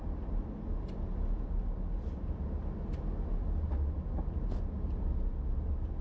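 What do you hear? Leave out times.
Car driving on city streets, heard inside the cabin: a steady low road and engine rumble, with a few faint light ticks.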